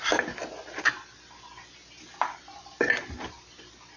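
Measuring cups clinking and knocking as they are taken out and handled: four sharp clinks about a second apart, one of them ringing briefly about halfway through.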